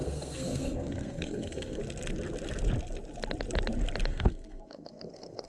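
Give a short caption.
Scuba diver's exhaled bubbles from a regulator, heard underwater through a camera housing.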